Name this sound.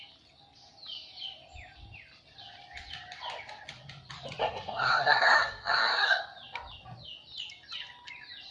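rooster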